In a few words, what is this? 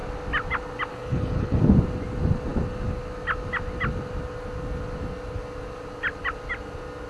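robin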